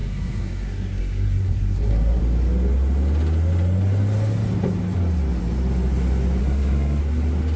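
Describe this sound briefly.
Nissan RB25DET turbo straight-six idling steadily through a quiet exhaust.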